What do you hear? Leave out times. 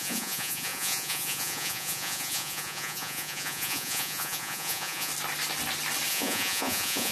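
Green chillies, bay leaves and mustard seeds sizzling and crackling in hot mustard oil in a wok.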